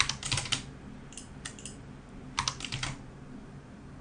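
Computer keyboard keystrokes: quick clicks in three short bursts, the sound of keyboard shortcuts being pressed.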